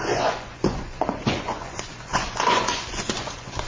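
A cardboard Panini Prizm baseball-card retail box being handled and opened by hand: a brief scrape of cardboard, then irregular light clicks and knocks of the box and its flaps, the sharpest a little past the middle.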